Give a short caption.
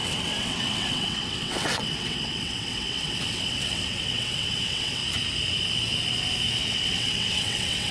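Electric drive motors and gearing of a homemade four-wheel-drive RC tractor whining steadily as it pushes dirt with its dozer blade. Three sharp knocks are heard.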